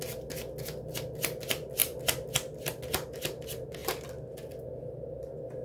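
An oracle card deck being shuffled by hand: an even run of card clicks, about three or four a second, that stops about three and a half seconds in and is followed by a few faint ticks.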